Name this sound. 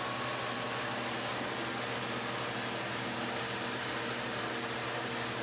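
machine hum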